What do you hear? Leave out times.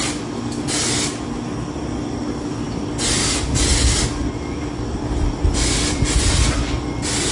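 Aerosol can of Eastwood 2K high-temp engine primer spraying in many short hisses, one after another with brief pauses between them.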